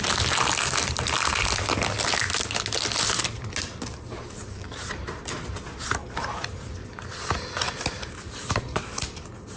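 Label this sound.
booster pack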